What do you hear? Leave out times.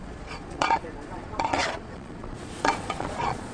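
Steel cleaver blade scraping across a wooden board, gathering and folding a sheet of pounded peanut brittle between rounds of pounding.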